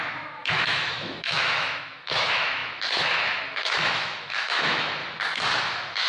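A steady run of about eight sharp slapping impacts, one every 0.8 s or so, each echoing and dying away in the large hall.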